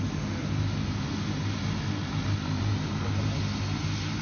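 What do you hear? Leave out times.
De Havilland Canada Dash 8's twin turboprop engines running steadily, a low propeller drone while the aircraft holds on the runway before its takeoff roll.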